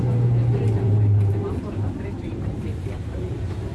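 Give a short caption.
Ikarus 415T trolleybus's electric traction drive heard from inside the bus: a whine rises in pitch as it gathers speed, holds steady while cruising.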